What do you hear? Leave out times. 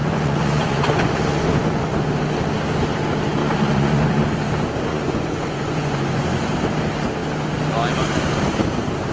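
Coast Guard boat's engines running steadily under way in rough water, their hum swelling and fading. Wind buffets the microphone throughout.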